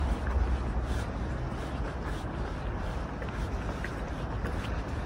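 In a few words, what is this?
wind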